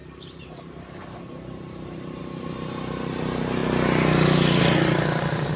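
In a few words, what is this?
motor vehicle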